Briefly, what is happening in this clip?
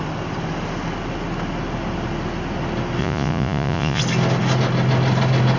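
Cabin sound of a 2006 Nissan Diesel Space Runner RA city bus moving slowly: the diesel engine running with road noise, a few short clicks and rattles.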